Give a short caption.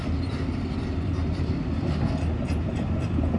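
Several Caterpillar 336 hydraulic excavators running together, their diesel engines and hydraulics working steadily under load, with clatter from the steel crawler tracks and buckets.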